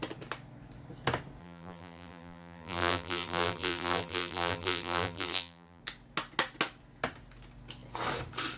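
Hand-powered food chopper chopping small carrot pieces. After a few clicks, it gives a quick run of rasping strokes as the blades spin, then several shorter runs.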